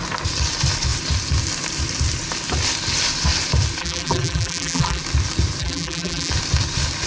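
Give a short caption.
Ground meat and chopped vegetables sizzling in a frying pan while a spatula stirs and scrapes them, with many light knocks against the pan.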